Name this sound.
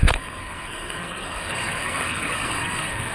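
handling noise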